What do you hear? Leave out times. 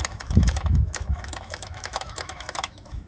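Small socket ratchet clicking in quick runs as the 10 mm screw holding the air filter box is undone, mixed with dull knocks and handling noises from hands working in the engine bay.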